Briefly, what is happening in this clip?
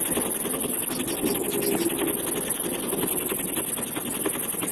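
Small handheld sharpening stone rubbed back and forth along the edge of a steel knife blade held in a vise, a steady scraping with quick even strokes.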